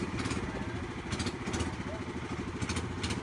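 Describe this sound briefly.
Boat engine running steadily under way, a fast even chugging, with several short hissing bursts of spray or wind over it.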